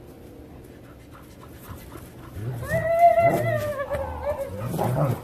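A dog whining: one long drawn-out whine about three seconds in, then shorter, broken whines.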